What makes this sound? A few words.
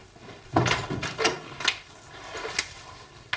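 door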